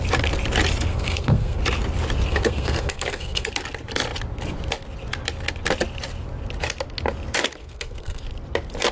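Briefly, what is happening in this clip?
Thin clear plastic of a cut-up gallon water jug crinkling and clicking as it is flexed and handled, in many irregular sharp clicks.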